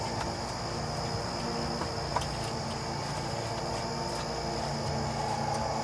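Crickets trilling steadily in the field, one continuous high-pitched drone, with a single faint click about two seconds in.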